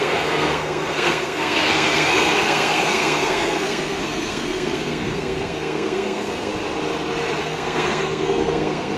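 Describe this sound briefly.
Jet ski engine running hard to drive a flyboard through its hose, a steady drone. The water jets hiss and spray over it, swelling several times as the rider rises and turns.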